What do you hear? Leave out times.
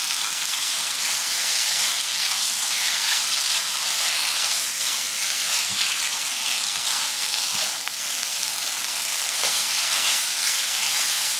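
Chili-and-shallot sambal paste sizzling steadily as it fries in a non-stick wok, with faint scraping and clicks from a spatula stirring and pushing the paste around.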